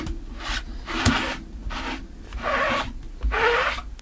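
Cloth scrubbed back and forth over a large rubber background stamp, wiping red ink off it: a run of short swishing rubs, a little under two a second.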